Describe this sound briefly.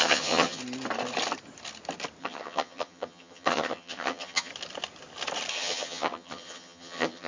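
Irregular crinkling, rustling and clicking handling noises, close to the microphone.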